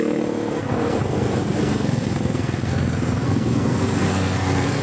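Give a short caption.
Racing motorcycle engines revving hard up a hill-climb course, the pitch climbing and dropping with each gear change.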